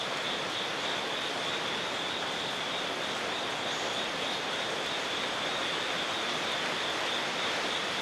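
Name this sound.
ambient noise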